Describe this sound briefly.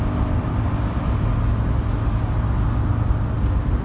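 A motorboat's engine running as the boat pulls away, over a steady low rumble.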